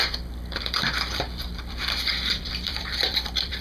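Cardboard cosmetics packaging being handled: a MAC Fluidline box slid out of its sleeve and opened, with light rustling and scraping and a few sharp clicks in the first second and a half.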